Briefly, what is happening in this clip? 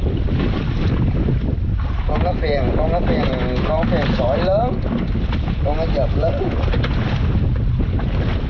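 Steady wind buffeting the microphone, with sea water washing around a small fishing boat.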